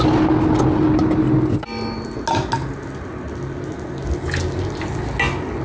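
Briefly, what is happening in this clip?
Kitchen knife chopping a sweet potato on a wooden cutting board.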